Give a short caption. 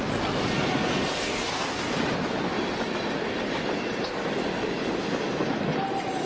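Freight train cars rolling past on the rails: a steady, even rumble and clatter of wheels.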